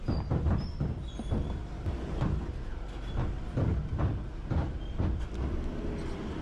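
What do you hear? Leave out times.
Car towing a caravan over a rough, bumpy dirt track: repeated knocks and rattles from the jolting over the steady drone of engine and tyres.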